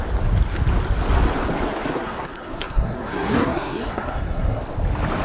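Wind buffeting the microphone over the wash of the sea. The low rumble eases about one and a half seconds in and builds again near the end.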